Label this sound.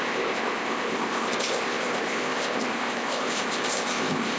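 room noise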